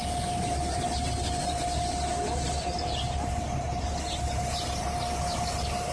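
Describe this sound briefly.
Steady low machine rumble with a constant whining tone held on one pitch.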